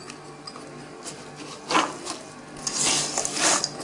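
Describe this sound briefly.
Spatula stirring almonds, seeds and coconut through melted coconut oil in a stainless steel bowl.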